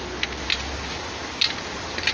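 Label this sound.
pliers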